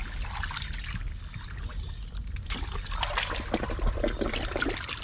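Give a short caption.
Water pouring and splashing.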